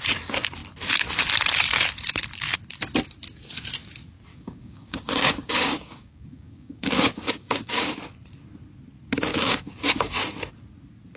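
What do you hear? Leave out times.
Knife chopping vegetables, an onion among them, on a rubber cutting mat.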